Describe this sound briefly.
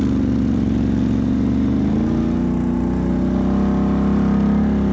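ATV engine running under throttle, the V-twin of a Can-Am Outlander XMR 1000 with a Big Gun aftermarket exhaust.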